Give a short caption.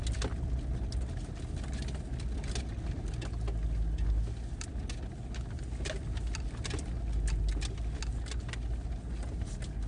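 Off-road vehicle crawling over a rocky dirt trail: a steady low engine rumble with frequent clicks and rattles.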